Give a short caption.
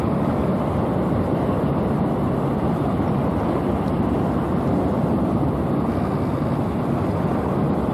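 Steady low rumble of a small general cargo ship passing close by: its engine and the rush of its bow wave.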